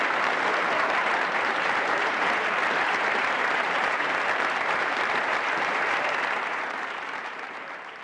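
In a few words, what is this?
applause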